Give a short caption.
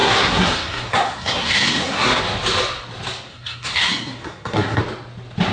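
Ice clattering and rattling as it is scooped from a freezer drawer into a soft-sided cooler bag, amid the rustle and knocks of the bag being handled.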